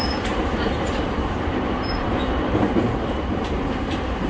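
Running noise inside a motor car of a JR East E217 series electric train: a steady rumble of wheels on rail, with a faint hum from the traction motors that comes and goes.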